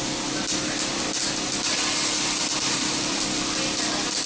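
Skewered meat sizzling and crackling on the grate of a smokeless charcoal grill, over a steady low hum from the grill's built-in fan. A few light clicks as skewers are set down on the metal grate.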